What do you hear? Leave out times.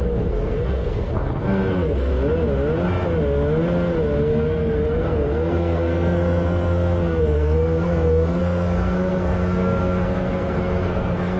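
Two-stroke engine of a mini Superjet jet boat running under way, its pitch rising and falling as the throttle is worked, with the rush of water and the jet drive underneath.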